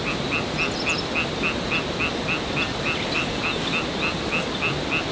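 A frog calling: an even series of short croaks, about three or four a second, starting just under half a second in and stopping shortly before the end, over a steady hiss.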